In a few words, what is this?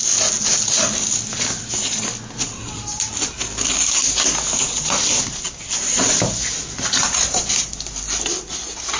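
packaging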